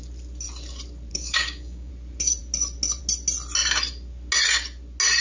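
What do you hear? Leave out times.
A utensil scraping meatloaf mixture out of a mixing bowl into a loaf pan.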